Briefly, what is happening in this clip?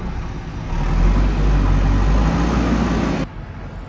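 Vehicle and road noise: a steady low rumble.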